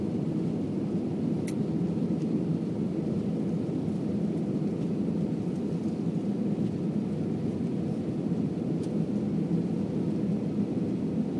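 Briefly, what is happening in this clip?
Jet airliner cabin noise in the climb after takeoff: a steady, low drone of the engines and rushing air, unchanging throughout.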